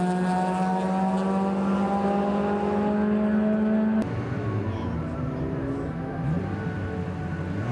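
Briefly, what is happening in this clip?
Drag-strip car engines.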